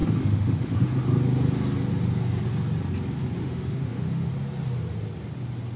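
Medium-type cast-iron gas stove burner running with a steady low roar of gas flame, slowly getting quieter toward the end.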